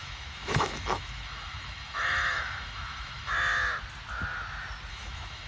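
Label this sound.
golf club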